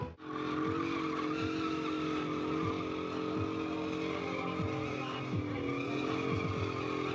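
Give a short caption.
Small scooter engine held at high revs in a long, steady run with slight rises and falls in pitch, as during a stunt, with a skidding tyre sound in the mix.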